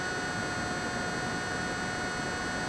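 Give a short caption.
Electric motor and propeller of a Drifter ultralight RC model plane running steadily in cruise flight, heard from the plane's own camera as a steady whine over wind rush.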